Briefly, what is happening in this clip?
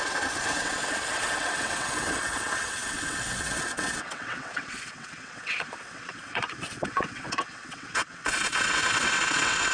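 Metalwork on a steel narrowboat engine bed.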